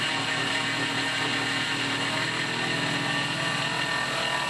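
X2 mini mill's spindle running at about 2500 RPM while a 3/4-inch high-speed steel end mill takes a 0.025-inch-deep cut in mild steel under coolant spray: a steady whine with several held tones over a dense hiss.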